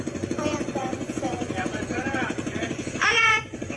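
Side-by-side utility vehicle's engine running steadily with a fast, even low pulse, under faint children's voices and a short loud voice near the end.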